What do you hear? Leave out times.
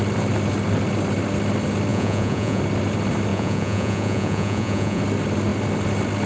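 New Holland 3630 Super Plus tractor's diesel engine running at a fixed hand-throttle setting while the tractor drives along the road: a loud, steady drone with a strong low hum that does not change.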